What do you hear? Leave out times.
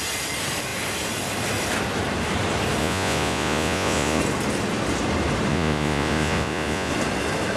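Canadian Pacific double-stack container train rolling past: a steady rumble of steel wheels on rail, with irregular clicks and clanks from the wheels and cars.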